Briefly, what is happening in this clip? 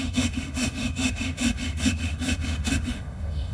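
Hand pruning saw cutting through a branch of a Wrightia religiosa (mai chiếu thủy) tree, in rapid, even back-and-forth strokes.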